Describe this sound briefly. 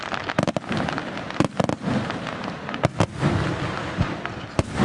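Aerial fireworks display.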